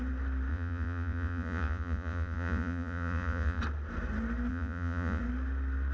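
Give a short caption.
Polaris RZR XP 1000 side-by-side's twin-cylinder engine being driven hard.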